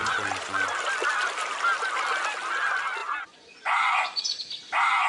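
A flock of domestic geese calling, many short honks overlapping into a steady chatter for about three seconds. After a brief lull come two louder, separate calls about a second apart near the end.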